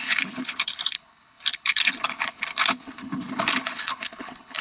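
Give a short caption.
Paper crafting handled by hand on a cutting mat: small paper pieces and stickers rustling and crinkling, with scattered light taps and clicks in short bursts and pauses between them.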